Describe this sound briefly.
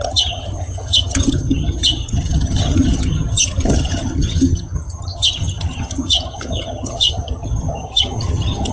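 Small birds chirping.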